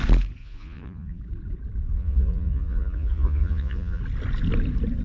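A splash as a swimmer and GoPro plunge into a swimming pool, followed by the muffled, low rumble of water and bubbles heard from underwater as he swims.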